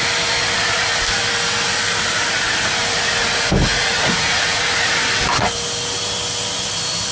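Henry canister vacuum cleaner running steadily, with a constant tone over its rushing air. Two sharp thumps come about three and a half and five and a half seconds in.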